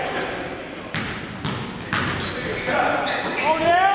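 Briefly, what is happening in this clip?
Indoor basketball game on a hardwood gym floor.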